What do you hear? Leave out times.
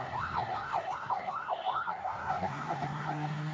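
Busy street traffic, with cars, motorcycles and a jeepney passing and engines rising in pitch as they pull away.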